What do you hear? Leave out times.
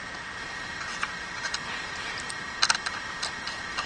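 Small, sharp metallic clicks and ticks of a screwdriver turning small screws through a metal drive caddy into a 2.5-inch SSD, coming in irregular clusters.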